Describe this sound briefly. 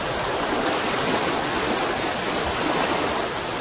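Small river waves lapping on a gravelly shore, washing in one after another.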